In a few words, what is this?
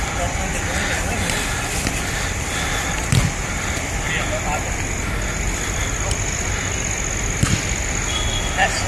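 football kick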